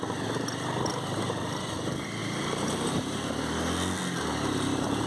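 Motorcycle engine running steadily under way, its note shifting a little about three and a half seconds in.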